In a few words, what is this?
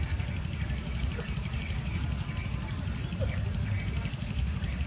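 outdoor ambience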